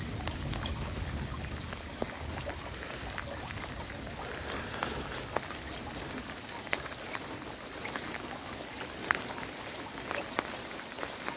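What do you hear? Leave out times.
Heavy rain falling steadily, with frequent sharp ticks of drops hitting nearby surfaces.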